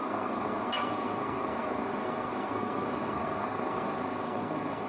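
Steady electrical hum with a faint hiss, broken once about a second in by a single sharp metallic clink.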